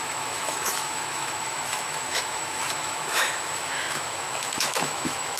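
A cat pawing at and biting a toy on a tile floor: faint scattered clicks and scratches of claws and toy on the tiles, one slightly louder scrape partway through, and a quick run of clicks near the end.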